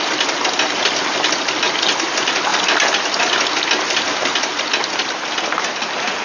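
Water-driven automaton mechanism clattering: rapid, irregular clicks and clacks over a steady rushing noise.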